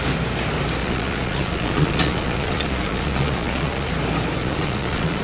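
Steady low hiss with a few faint clicks and taps as a metal proportioning valve is handled and fitted into its mounting bracket, the strongest about two seconds in.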